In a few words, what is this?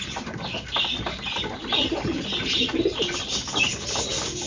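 pigeon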